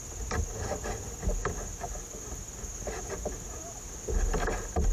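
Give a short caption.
Raccoons dabbling at a shallow water tub: scattered small splashes, taps and knocks from their paws and muzzles against the water and the rim, over a steady high insect drone.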